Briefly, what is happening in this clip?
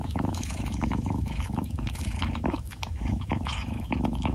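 Black kitten eating from a bowl: faint, irregular small clicks of chewing.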